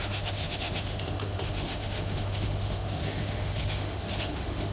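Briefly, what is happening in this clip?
Parmesan cheese being grated on a flat handheld rasp grater: quick, repeated faint scraping strokes.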